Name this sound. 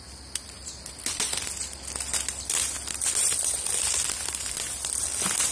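dry leaves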